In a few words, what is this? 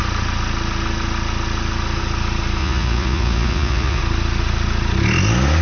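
van engine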